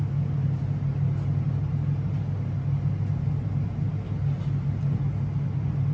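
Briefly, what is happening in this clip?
Steady low machine hum.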